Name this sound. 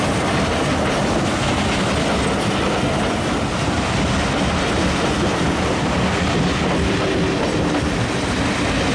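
steam train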